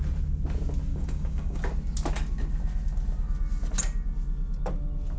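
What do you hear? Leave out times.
A slatted wooden cupboard door being opened and handled in front of a fuse box: a series of knocks and clicks.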